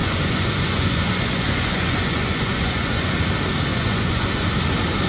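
Turbine helicopter running on the ground, a steady, unbroken rush of engine and rotor noise with a low hum underneath.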